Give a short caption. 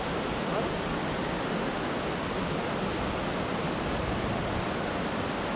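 Steady rush of a rocky forest stream, white water running over stones.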